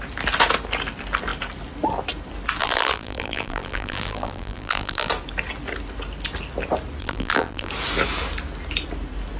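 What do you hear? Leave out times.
A person eating spicy instant noodles with chopsticks, miked up close: slurping and chewing, with irregular sharp wet smacks and clicks of the mouth.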